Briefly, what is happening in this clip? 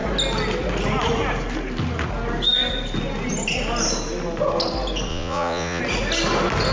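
Basketballs bouncing on a hardwood gym floor during a pickup game, in a reverberant hall, with players' voices calling out over the play.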